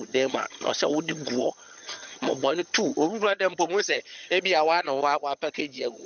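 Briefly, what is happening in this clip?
Crickets chirring in one steady, high-pitched, continuous note under men's voices.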